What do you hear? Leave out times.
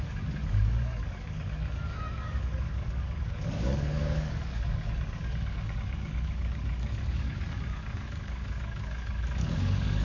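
Classic car engines rumbling amid crowd voices.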